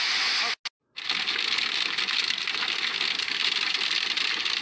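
Floodwater rushing steadily, cut off a little under a second in. After a brief gap comes heavy rain, a dense hiss full of sharp ticks from drops striking hard surfaces.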